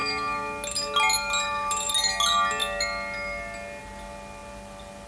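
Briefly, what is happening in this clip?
Chimes ringing.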